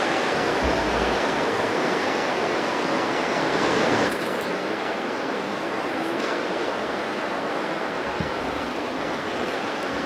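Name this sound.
ocean waves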